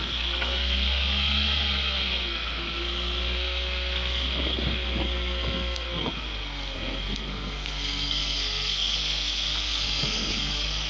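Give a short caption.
Volvo wheel loader's diesel engine working under load as it drives up and lifts its full bucket, the pitch rising and falling with the throttle over a deep steady rumble.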